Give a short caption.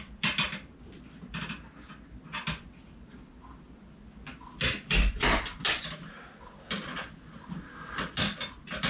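Clicking and knocking of paramotor cage hoop tubes and spars being handled and pushed together.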